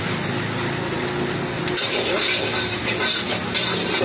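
Chowmein noodles and cabbage sizzling in a hot wok over a gas burner, with a steady low hum underneath. From about two seconds in, a metal spatula scrapes and knocks against the wok in quick strokes, the loudest near the end.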